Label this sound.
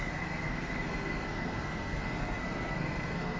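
metro station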